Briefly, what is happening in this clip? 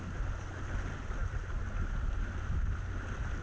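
Wind rumbling steadily on the microphone over the hiss of water rushing past the hull of an Elvström 717 keelboat under sail.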